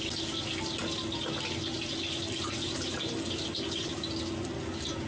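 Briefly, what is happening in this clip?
Water running from a kitchen sink tap, with scattered clinks of dishes or utensils over a steady hum.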